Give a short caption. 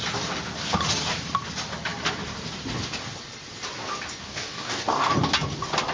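Steady rumbling machinery noise with frequent irregular knocks and clatter.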